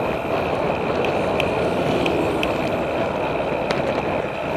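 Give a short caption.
Steady wind and rolling noise of a road bike in motion, picked up by a handlebar-mounted action camera.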